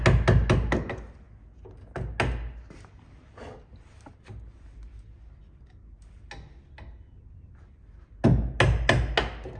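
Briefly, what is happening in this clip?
Bevel-edge chisel cutting away the waste of a halving joint in pine, in several bursts of rapid tapping and chopping, with wood fibres splitting.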